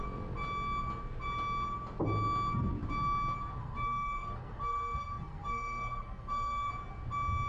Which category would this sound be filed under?
Soundscapes > Other